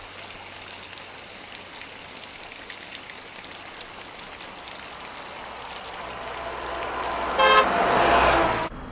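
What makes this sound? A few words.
traffic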